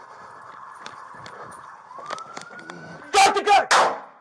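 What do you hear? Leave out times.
Police siren wailing in the background.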